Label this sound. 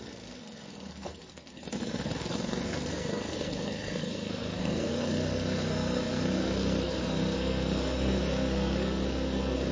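boat motor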